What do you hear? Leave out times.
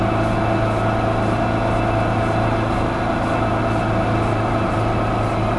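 1984 Chevy S10 pickup's engine running steadily under load as the plow truck climbs a snowy driveway, heard from inside the cab as an even, unbroken drone.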